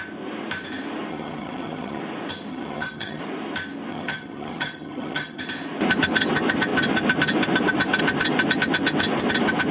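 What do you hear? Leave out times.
Hand hammer striking a red-hot steel bar on an anvil in a long run of steady blows, each with a short metallic ring, drawing a forge-welded billet out into a sunobe preform.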